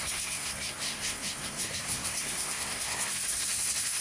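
Compressed air blasting from an air compressor's blow nozzle onto a fidget spinner: a steady, loud hiss with a rapid flutter running through it as the spinner whirls in the air jet.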